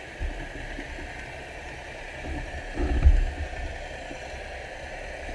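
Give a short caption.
Underwater ambience: a steady low rumble with water gurgling and swishing.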